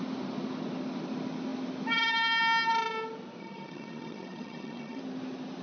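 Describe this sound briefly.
WAG-9 electric locomotive and a rake of empty open coal wagons passing close by: a steady rumble of wheels on rail with a constant electrical hum.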